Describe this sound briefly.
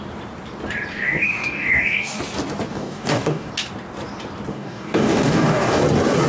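Packing tape being worked loose and ripped off the top of a large cardboard box: a few sharp clicks early.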